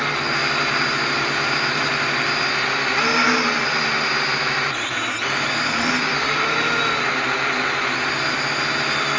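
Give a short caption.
Small drone's electric motors and propellers whirring steadily, heard from its own onboard camera.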